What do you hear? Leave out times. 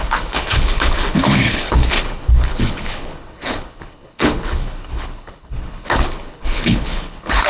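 Wrapping being torn and crinkled in irregular bursts, with cardboard rustling and light knocks, as a hobby box of Upper Deck hockey cards and its foil packs are opened.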